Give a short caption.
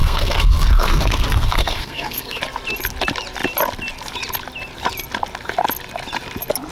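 Wet grinding on a stone grinder: a cylindrical stone pestle squelching and scraping through a paste of tomatoes, onion and turmeric, with frequent knocks of stone on stone.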